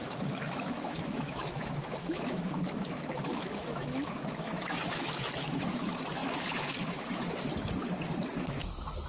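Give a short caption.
Shallow stream of clear water running over stones beside ice, a steady rush and trickle.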